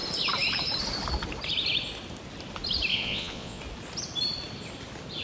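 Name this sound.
birds, canoe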